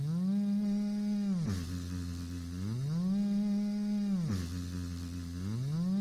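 A man's deep hummed voice, looped on a loop pedal: it slides up from a low note to a higher one, holds it, then drops back down, the same phrase repeating about every three seconds.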